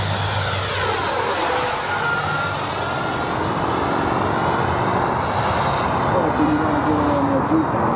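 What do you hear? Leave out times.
Electric ducted fan RC jet, a 90 mm Schübeler fan with an inrunner motor on a 12-cell pack, flying: a steady high-pitched fan whine over a rush of air.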